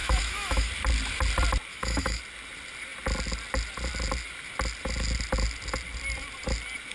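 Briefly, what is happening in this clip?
Oar raft in a fast, flooded river: a low rumble of rushing water and wind on the microphone, with frequent sharp knocks and clunks from the oars working in their oarlocks and frame.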